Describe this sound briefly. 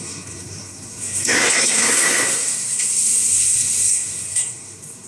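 Automatic chain link fence machine working through its weaving cycles.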